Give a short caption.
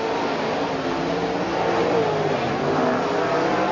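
Winged sprintcar V8 engines running on a dirt oval at low speed, their pitch continually wavering up and down as the throttles are blipped and eased.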